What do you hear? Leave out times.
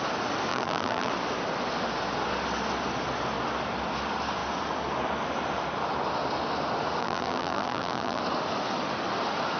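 Steady street traffic noise at a busy intersection: a continuous even rush of passing vehicles with no distinct events.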